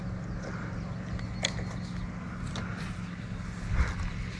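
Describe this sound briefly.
Steady low motor hum, with a few scattered light clicks.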